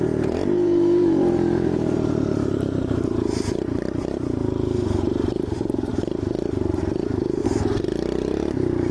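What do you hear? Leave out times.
Kawasaki KLX 110 pit bike's small air-cooled four-stroke single running under way over dirt, heard from the rider's position.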